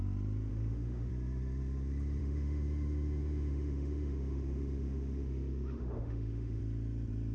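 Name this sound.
motorcycle engine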